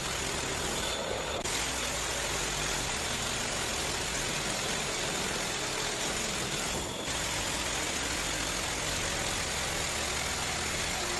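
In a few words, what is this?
band sawmill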